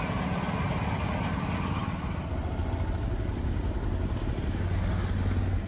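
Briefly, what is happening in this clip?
Street-side noise around a food stall.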